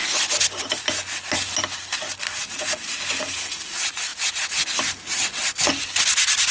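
A wad of paper towel rubbed hard over a steel bar to wipe its freshly cut countersink clean, with a few sharp clicks about a second in. The rubbing grows louder near the end.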